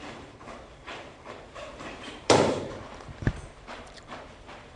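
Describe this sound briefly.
Taekwondo kicks striking hand-held pads.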